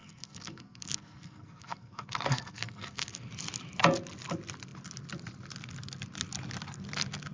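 Clear plastic parts bag crinkling in gloved hands, with scattered small clicks and taps of plastic parts, the sharpest about four seconds in.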